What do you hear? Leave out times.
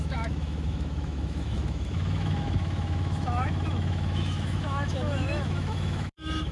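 Engine and road noise heard from inside an open-sided auto-rickshaw as it drives: a steady, loud low rumble.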